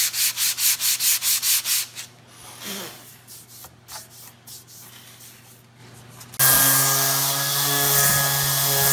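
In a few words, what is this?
sanding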